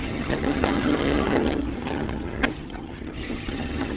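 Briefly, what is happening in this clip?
Mountain bike being ridden over a dirt trail: tyres scraping and crunching on loose ground with rattling from the bike and a low rumble. It grows louder and fades several times as the bike speeds up and slows.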